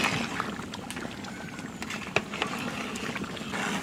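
Bottle gourd and shrimp curry simmering and bubbling in a large aluminium pot, with a few sharp clicks, the loudest a little past the middle.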